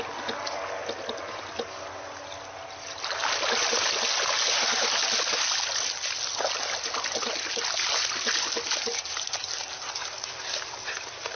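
German Shepherd dogs moving through a shallow pond, the water lapping and sloshing around them; about three seconds in it turns into louder, busy splashing as they run out through the shallows.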